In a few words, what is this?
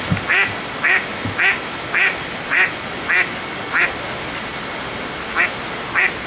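duck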